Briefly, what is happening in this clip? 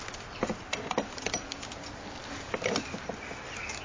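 Handling sounds at a wooden table.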